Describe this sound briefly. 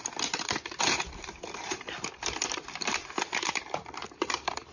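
Shiny foil gift bag crinkling and rustling in irregular crackles as a hand grabs and lifts it.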